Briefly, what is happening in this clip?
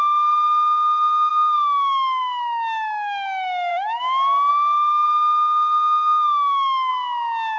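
A siren wailing in a slow repeating cycle.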